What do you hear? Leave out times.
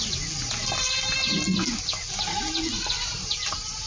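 Animal calls over a steady hiss like running water, with scattered clicks.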